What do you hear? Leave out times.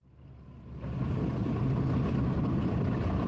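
Nashorn tank destroyer driving on its tracks, its engine running with a steady, heavy low rumble.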